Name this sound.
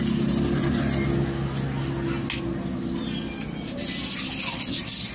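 cloth wiping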